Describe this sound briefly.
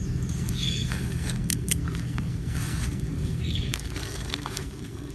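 Thin plastic bag crinkling in three short spells of rustling as a hand takes bait out of it, over a steady low outdoor hum.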